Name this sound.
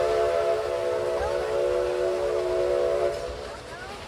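steam whistle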